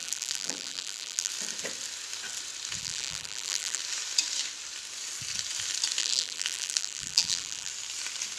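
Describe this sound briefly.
Pak choy and enoki mushrooms sizzling in a hot metal pan while a metal spatula stirs them, scraping and clinking against the pan at irregular moments.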